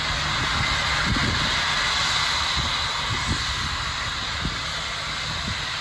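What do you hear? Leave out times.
Steady, loud hiss of gas venting at a rocket launch site's propellant tank farm, with a low rumble underneath.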